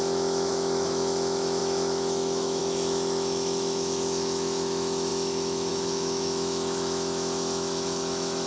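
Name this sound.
drill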